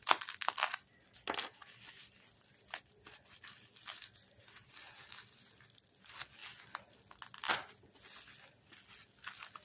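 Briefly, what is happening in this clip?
Bubble wrap crinkling and rustling as it is handled and pulled open by hand.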